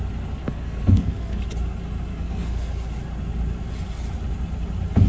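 Steady low hum of a car idling, with two dull thumps, one about half a second in and one near the end.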